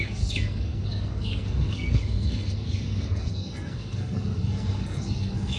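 Birds chirping: a few quick falling chirps in the first second, then fainter scattered chirps, over a low steady outdoor hum.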